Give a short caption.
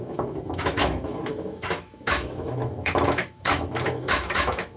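Solenoid flippers of a home-built pinball table clacking again and again as they fire, some in quick pairs, over the rumble of a steel ball rolling and knocking across a chipboard playfield.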